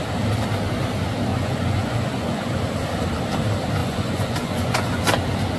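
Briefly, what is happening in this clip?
Steady low rumble of a running engine, with a few sharp clicks over it.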